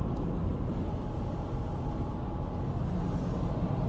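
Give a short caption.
Steady low rumble of tyre, engine and wind noise inside a car cruising at freeway speed.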